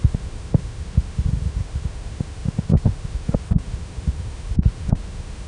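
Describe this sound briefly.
Domestic cat purring close to the phone: a low, throbbing rumble that swells and eases, with a few short knocks and rubs.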